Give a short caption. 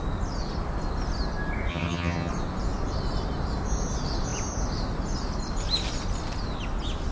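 Small birds chirping and twittering over a steady background hiss, with a few sharp ticks.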